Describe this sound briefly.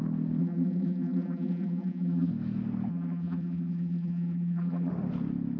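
Yamaha XSR155's 155 cc single-cylinder engine running steadily through a DIY exhaust while riding.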